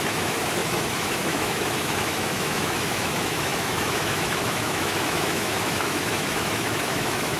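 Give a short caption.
Waterfall: falling water rushing steadily and evenly, with no change in level.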